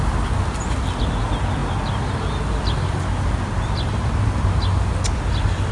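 Small birds chirping in the background, short high chirps about once a second, over a steady low rumble.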